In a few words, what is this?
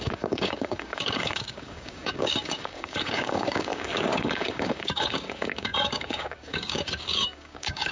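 digging tool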